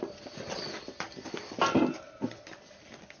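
Rubber motorcycle inner tube being pulled out of the tyre by gloved hands: irregular rubbing, short squeaks and knocks of rubber against the tyre bead and spoked rim, loudest about two seconds in.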